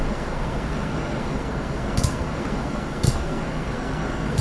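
Computer mouse clicking a few times, about a second apart, with two quick clicks close together near the end, over quiet room tone.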